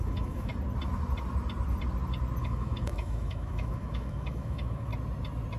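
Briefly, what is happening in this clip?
Semi truck cab at road speed: a steady low rumble of engine and road noise that swells and eases a little.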